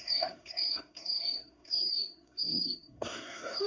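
A dog whining: a quick run of about six high-pitched whines, roughly two a second, the later ones longer and dropping in pitch at their ends.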